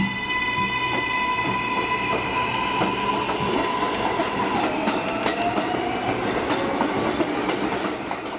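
New York City Subway train pulling out of a station: the propulsion whine rises in pitch as it accelerates, then holds a steady tone, over continuous clatter of wheels on the rails.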